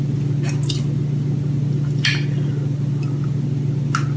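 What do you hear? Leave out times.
A steady low hum, with light clicks and taps scattered through it.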